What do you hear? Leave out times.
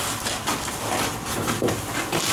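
Paper and cardboard firework packs being handled and shifted in a cardboard box.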